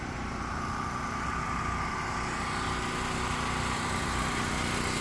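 Small gasoline portable generator running steadily up close, very loud, growing a little louder near the end.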